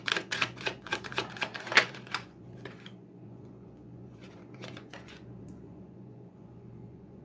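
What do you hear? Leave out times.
A deck of cards being shuffled by hand.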